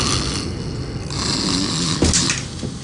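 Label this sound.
jet airliner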